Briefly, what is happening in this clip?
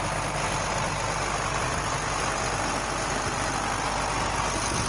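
Iveco 10.3 L six-cylinder turbo diesel engine of a New Holland CR9070 combine idling steadily.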